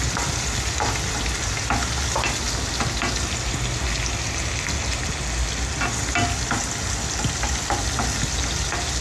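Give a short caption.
Chopped garlic and onions sizzling in olive oil in a frying pan as they brown, with a steady hiss. A wooden spatula scrapes and knocks against the pan in short clusters of clicks as they are stirred now and then.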